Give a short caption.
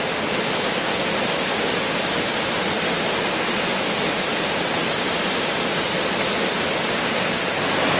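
Steady rushing water.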